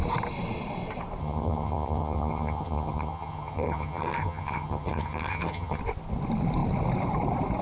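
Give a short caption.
Scuba diver breathing underwater through a regulator.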